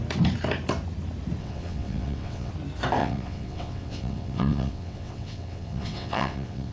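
Small household objects being taken out of a nightstand and set down: about five scattered knocks and clatters, with a low steady hum underneath.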